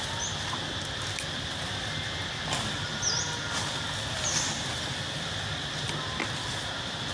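Forest ambience: a steady high hum with a low hum beneath it. Several short high chirps or squeaks come through it, with a few sharp clicks, the loudest about six seconds in.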